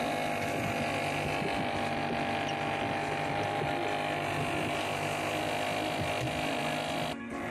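A steady low hum made of several constant tones, with a few small knocks scattered through it. It drops out briefly near the end.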